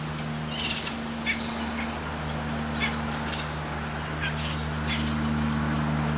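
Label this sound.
bird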